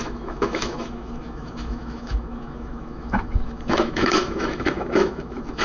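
Rustling and scattered sharp clicks and knocks as a Pokémon trading card tin and the cards and packs inside it are handled; the loudest knocks come about three and a half seconds in.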